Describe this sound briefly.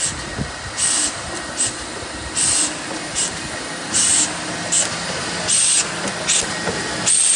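A 40-inch automatic platen die-cutter running at about 2500 sheets an hour, cutting 2 mm jigsaw-puzzle board.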